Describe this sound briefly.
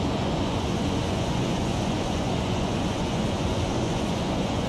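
Liquid bipropellant rocket engine hot-firing on a test stand: a loud, steady rushing noise that starts abruptly at ignition and holds evenly through the burn.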